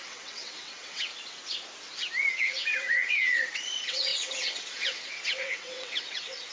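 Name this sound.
bird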